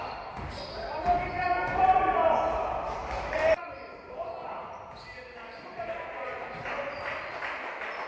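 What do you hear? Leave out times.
Indoor basketball game: a basketball bouncing on the hardwood court and players shouting to each other, echoing in a large sports hall.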